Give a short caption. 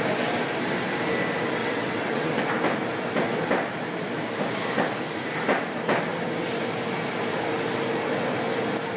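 Pade CNC machining center cutting solid wood: a loud, steady noise of the spindle and cutter working.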